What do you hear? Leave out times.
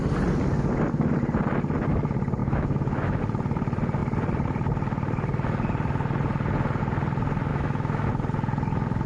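Royal Enfield Classic's single-cylinder engine running at a steady cruise as the motorcycle is ridden, heard from the rider's seat, with a steady engine note and no marked revving.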